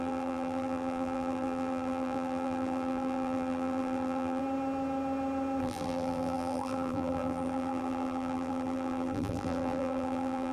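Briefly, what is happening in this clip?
Eaton Leonard VB150 HS CNC tube bender running a bend cycle: a steady machine hum throughout.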